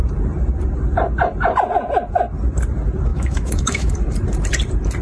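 Hatchling crocodiles calling: short chirps that fall in pitch, in a quick cluster about a second in and another near the end, over a steady low hum.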